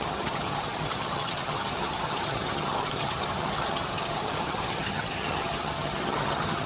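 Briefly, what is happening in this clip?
Steady outdoor hiss.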